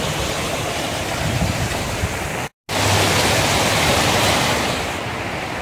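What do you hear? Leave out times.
Steady rushing of a mountain stream and its small cascades, an even hiss.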